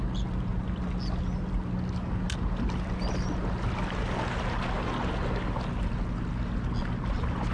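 Sea water washing and lapping against shoreline rocks over a steady low hum, with a single sharp click about two and a half seconds in.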